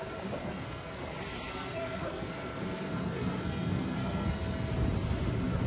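Jet airliner noise on an airport apron: a steady low roar with a faint high whine held through the first few seconds, growing slightly louder toward the end.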